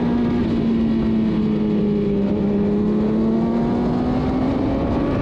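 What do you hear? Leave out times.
Racing motorcycle engine running hard and steady.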